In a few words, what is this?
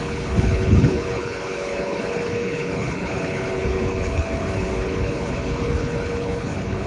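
vehicle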